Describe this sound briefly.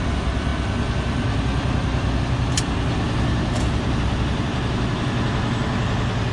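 Semi-truck diesel engine running steadily while driving, a low even drone with road noise, heard from inside the cab.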